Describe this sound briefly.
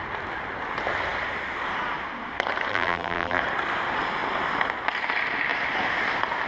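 Ice hockey skates scraping and carving across the ice.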